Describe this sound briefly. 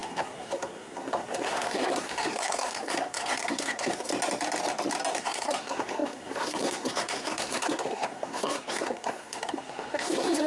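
A thin wire being pushed and worked back and forth inside a coffee maker's clogged metal water tube: a continuous, rapid scratching and rubbing with many small clicks, as rust is scraped loose from the blockage.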